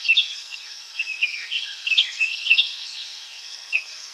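Songbirds singing in woodland: a steady run of short, high chirps and quick downward-sliding whistles, several a second.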